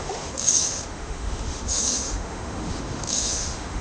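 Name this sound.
fly line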